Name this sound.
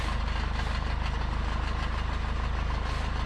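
machine engine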